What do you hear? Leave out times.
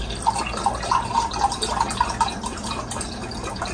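Chicken stock pouring from a carton into a Pyrex glass measuring cup.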